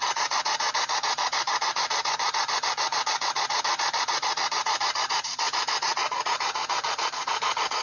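P-SB7 spirit box radio sweeping through stations: a steady hiss of static chopped into rapid, even pulses, with a faint low hum under it.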